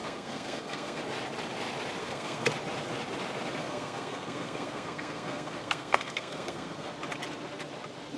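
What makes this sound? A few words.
car wash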